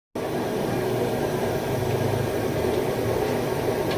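Steady roar of an LPG gas burner under a frying pan of oil, running evenly without a break after a half-second dropout at the very start.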